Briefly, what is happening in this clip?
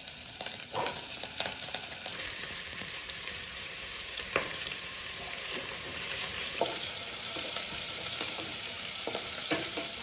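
Sliced onions, green chillies and whole spices sizzling in oil and ghee in a pressure cooker, with a wooden spatula scraping and tapping against the pot as they are stirred.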